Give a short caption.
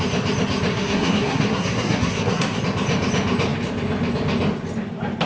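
Earthquake simulator running.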